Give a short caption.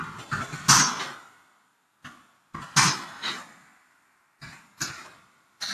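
Computer keyboard keystrokes: irregular clusters of sharp clicks, each with a short decay, as a command is typed.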